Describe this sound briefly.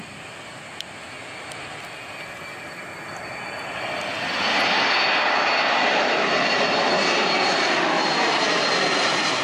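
Kawasaki C-1 transport's twin JT8D turbofans at power as it climbs away from a touch-and-go. The jet noise builds and is loudest as the aircraft passes overhead, with a steady high whine over the roar.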